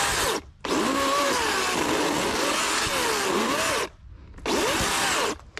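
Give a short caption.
DeWalt cordless electric chainsaw cutting through branches in three runs.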